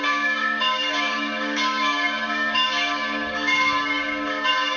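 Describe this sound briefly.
Full peal of three swinging church bells tuned a', c'', d'': two St. Florian bells cast in 1956 and a 1923 Böhler cast-steel bell, ringing together in a continuous, overlapping stream of strokes.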